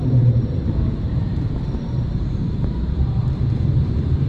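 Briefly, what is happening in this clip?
A steady low rumble runs throughout.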